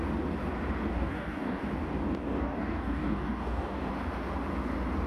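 Steady rumble of road traffic mixed with an articulated electric tram running along its street tracks.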